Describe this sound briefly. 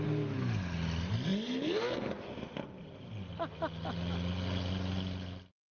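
Lamborghini Aventador's V12 engine revving in repeated blips over a low idle.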